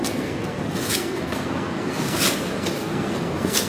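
Kitchen knife slicing through durian husk: a handful of short, crisp cuts, the loudest about midway, over steady background noise.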